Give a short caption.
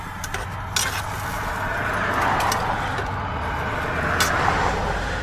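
A car's steady engine and road rumble, with a few light clicks and rattles.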